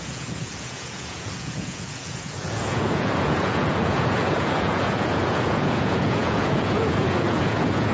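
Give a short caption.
Car tyres ploughing through floodwater covering the road, throwing up a steady rush of spray, with wind buffeting a microphone held out the car window.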